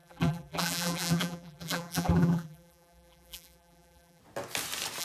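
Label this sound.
wrapping paper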